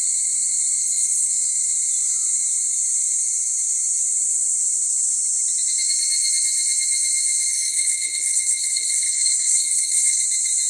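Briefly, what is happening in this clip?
Cicada chorus: many higurashi (evening cicadas) with a few Kaempfer cicadas (niiniizemi) among them, a continuous shrill ringing.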